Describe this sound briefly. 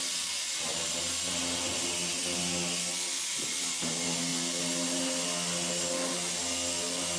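Milwaukee electric metal shear cutting along a steel standing-seam roof panel, its motor running with a steady, even whine as it slices the sheet.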